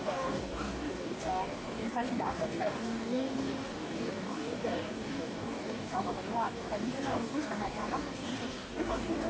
Sternplatz Coffee Store, Bayreuth, Deutschland - Sternplatz Coffee Store
Sternplatz - Coffee Store